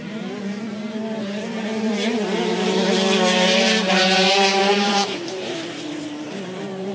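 125cc two-stroke ice-racing motorcycles buzzing at high revs on the circuit, the nearest one growing louder to a peak and then dropping away sharply about four and a half seconds in, with another bike droning steadily in the background.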